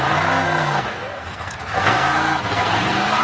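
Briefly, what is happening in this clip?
Mud bog race truck's engine idling.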